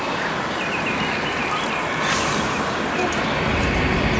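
Steady hiss from a standing steam locomotive (C58 class) in the open air, with a few faint chirps about half a second in and a low rumble that sets in about three and a half seconds in.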